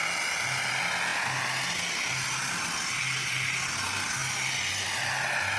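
Robotic crawler's high-pressure blasting jet stripping paint and rust from a steel tank: a loud, steady hiss with a whooshing that sweeps up and down in pitch as the nozzle moves across the surface.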